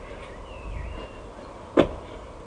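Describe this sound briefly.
Sharp thuds of trainers landing on block paving as a teenager does jumps.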